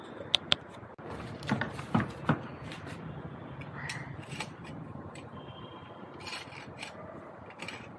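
Sharp metallic clicks and clinks of a jigsaw's steel edge-guide rod being fitted and adjusted in the saw's base plate, with the saw switched off. There are two quick clicks under a second in, a louder cluster about two seconds in, and lighter handling clicks after that.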